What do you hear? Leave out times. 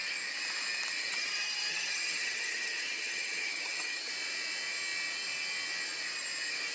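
Small coaxial-rotor toy RC helicopter in flight: a steady, high-pitched whine of its little motors and spinning rotors, wavering in pitch.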